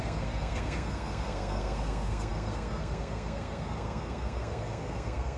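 Heavy trucks passing on a highway: a steady, even traffic rumble.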